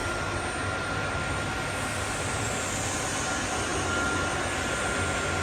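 Maho MH 600 milling machine's feed drive running steadily, moving the knee vertically in feed: a low hum with a thin, steady high whine over it.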